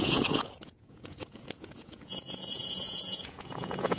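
Crinkling of a plastic candy bag and a clatter of light candy pieces dropping into a glass mason jar, with scattered clicks of pieces striking the glass.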